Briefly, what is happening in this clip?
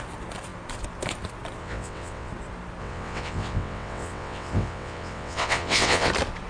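A deck of angel oracle cards being shuffled by hand: scattered soft card rustles and taps.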